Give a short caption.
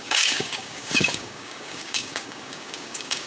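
Batoning firewood.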